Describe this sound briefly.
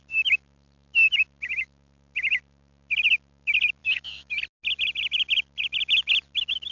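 Ducklings peeping: runs of rapid, high, shrill peeps in short bursts with brief gaps between them, over a faint steady low hum.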